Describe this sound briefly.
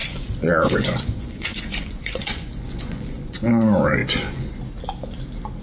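A knife cutting and plastic shrink-wrap being picked and peeled off a hot sauce bottle's cap. Scattered sharp clicks and crackles.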